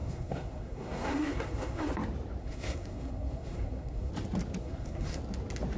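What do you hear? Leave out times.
Heavy black plastic tarpaulin liner being handled and unfolded on concrete: several sharp slaps and thumps as the folded sheet is moved and dropped, with rustling of the plastic in between.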